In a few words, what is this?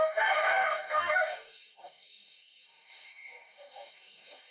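rooster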